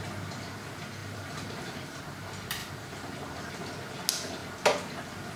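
Steady faint room hiss with three short, sharp clicks: one about two and a half seconds in, then two louder ones half a second apart a little later.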